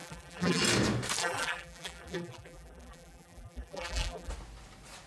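Handling noise at a workbench: a loud rustling scrape lasting about a second near the start, then a few softer knocks and a low thump. A faint steady whine comes in about two and a half seconds in.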